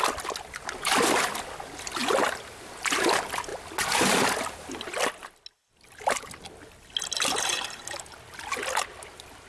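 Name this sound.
water splashing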